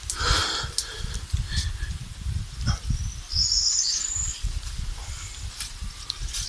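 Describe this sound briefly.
Low, uneven wind rumble on the microphone.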